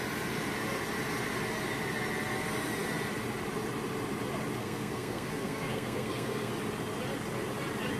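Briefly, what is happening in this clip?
Fire engine's diesel engine running steady and loud while pumping to hose lines.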